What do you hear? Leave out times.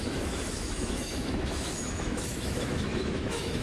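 Loud steady rumble of a CN freight train's cars rolling past at close range, wheels clicking over the rail joints again and again.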